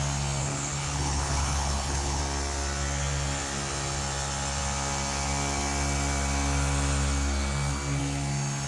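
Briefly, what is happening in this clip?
Electric polisher with a wool pad buffing an oxidized plastic headlight lens.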